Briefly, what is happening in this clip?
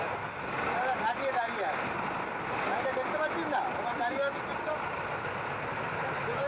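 Inside a moving Ashok Leyland Stag minibus: its diesel engine runs with a steady low drone under road and rain noise in city traffic, with voices in the background.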